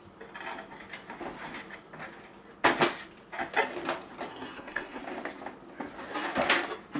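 Handling noise: scattered knocks, clatter and rustling as objects are moved about, with sharper knocks about two and a half and six seconds in.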